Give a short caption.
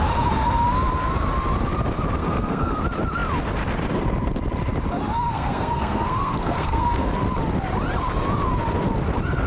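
Electric dirt bike's motor whine, rising and falling in pitch as the rider works the throttle, over a heavy rushing rumble of wind on the microphone.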